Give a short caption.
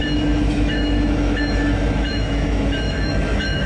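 Freight train of covered hopper cars rolling past close by.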